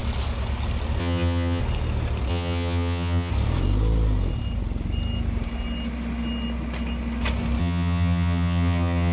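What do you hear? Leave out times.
Diesel engines of earthmoving machinery, a bulldozer and dump trucks, running steadily under load.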